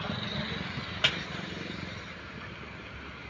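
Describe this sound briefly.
Steady engine and road rumble of traffic, heard while riding along a busy street.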